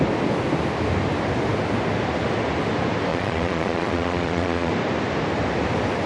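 The Dudh Koshi river's whitewater rushing far below: a steady, even rush of water noise.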